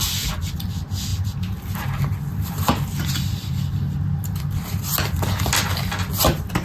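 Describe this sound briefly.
A tarot deck being shuffled by hand and cards laid down one at a time on a cloth-covered table: soft sliding and riffling with irregular sharp card snaps and taps.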